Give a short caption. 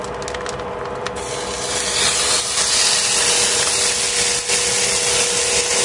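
Seasoned raw chicken thighs sizzling in a hot stainless steel pan.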